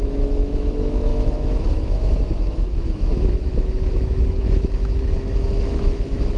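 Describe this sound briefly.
Acura NSX's mid-mounted V6 engine heard from inside the cabin at speed on track.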